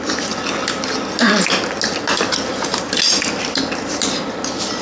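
Eating utensils clinking and scraping against dishes and plastic food containers, as a few irregular, separate clinks; the sharpest comes about three seconds in.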